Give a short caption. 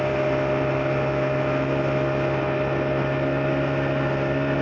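Motorboat outboard engine running steadily under way.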